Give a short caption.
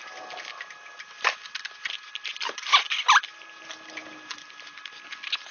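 Light metallic clicks and ticks of a hydraulic line's compression nut being turned by hand as it is threaded into the rear-axle fitting of a Ford 3000 tractor.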